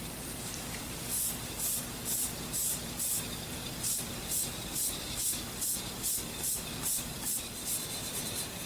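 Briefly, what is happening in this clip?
Cotton pad wet with nail polish remover rubbed back and forth over a Glock slide.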